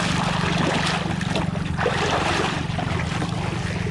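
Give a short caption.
Water splashing and sloshing as a person swims and hauls himself out of the water, with several louder surges of splashing, over a steady low drone.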